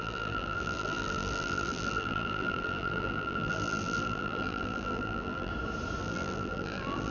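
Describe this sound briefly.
New York City Subway train cars running past a platform at close range: a steady rumble of wheels on rail with a steady high-pitched squeal held throughout, and short bursts of hiss.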